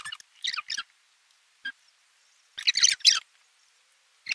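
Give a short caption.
Crispy fried chicken crunching as it is bitten and chewed, in several short crackly bursts with pauses between.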